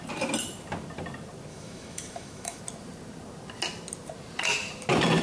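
Scattered sharp metallic clicks and clinks of stainless steel pump parts handled and worked with a small hand tool during the teardown of a pneumatic chemical injection pump. There are half a dozen or so, and the loudest is a short clatter near the end.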